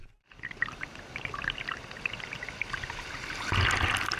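Sea water sloshing and splashing around a camera held right at the water's surface, full of small bubbling and trickling sounds, with a louder wash of water near the end.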